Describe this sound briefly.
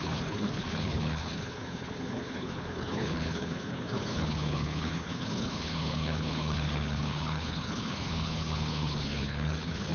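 Carlton SP8018 stump grinder running hard, its cutter wheel grinding into an oak stump. The engine pitch dips briefly a few times as the wheel bites into the wood, over a steady noisy chewing.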